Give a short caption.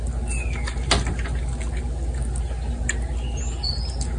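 A cat eating from a plate, with faint small clicks of chewing.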